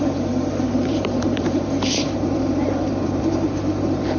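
Pause in a hall full of seated children: a steady low electrical hum under a faint, shifting murmur and stir, with a couple of small clicks about a second in.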